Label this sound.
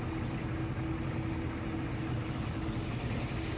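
tractor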